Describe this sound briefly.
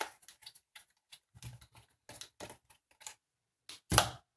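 Precision screwdriver turning out the small screws of a Texas Instruments TI-82 calculator's plastic back case: scattered faint clicks and scrapes of the tool, screws and plastic being handled.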